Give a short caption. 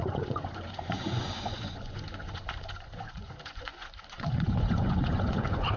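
Scuba regulator breathing heard underwater.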